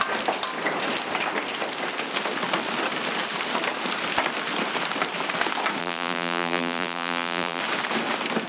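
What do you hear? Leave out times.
Golf-ball-sized hail and heavy rain pelting down.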